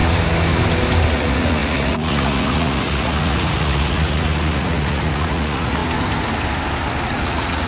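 Steady hiss of heavy rain falling on wet pavement, with runoff water running along the gutter; it cuts off suddenly near the end.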